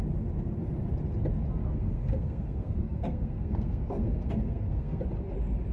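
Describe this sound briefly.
A car driving slowly in city traffic: a steady low engine and road rumble, with voices faintly heard at times.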